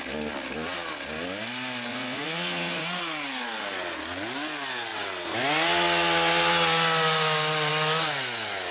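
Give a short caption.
1987 Husqvarna 50 Special two-stroke chainsaw cutting branches and a log, its engine pitch rising and falling again and again as the throttle opens and the chain bites into the wood.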